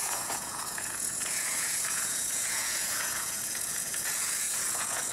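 Battery-powered Robocar Poli toy car running along its plastic track: a steady hiss from its small motor and rubber wheels, with a few light clicks.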